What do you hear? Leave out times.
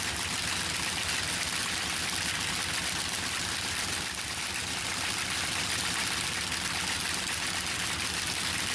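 Bristol Hercules fourteen-cylinder, double-row sleeve-valve radial engine running steadily on a test stand.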